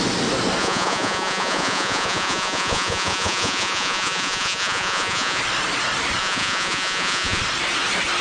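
High-velocity pet dryer running steadily, blasting air through its hose and nozzle into a Great Pyrenees' thick white coat.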